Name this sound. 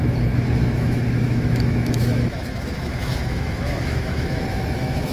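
refrigerator hum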